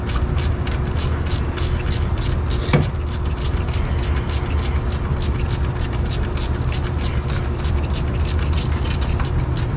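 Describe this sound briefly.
Hand ratchet wrench clicking in quick regular strokes as an 18 mm engine-mount bolt is worked loose, with a couple of sharper metal knocks, over a steady low hum.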